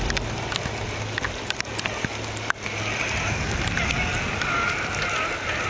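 Scale RC trail truck crawling over wet river stones: scattered clicks and knocks of tyres and rocks, one louder knock nearly two and a half seconds in, with a steady wavering whine over the last few seconds as the truck passes close.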